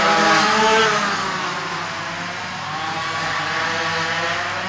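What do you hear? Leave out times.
Several small kart engines running on an indoor track, their pitch rising and falling as they lap.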